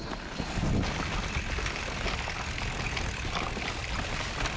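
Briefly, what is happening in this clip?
Mountain bike rolling along a muddy forest trail: steady tyre and wind rumble on the rider's camera microphone.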